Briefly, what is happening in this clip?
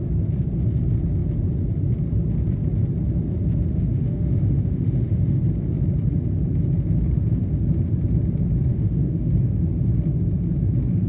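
Steady, loud rumble inside the economy cabin of a Boeing 777-200ER as it climbs out just after takeoff: engine noise and airflow at high power.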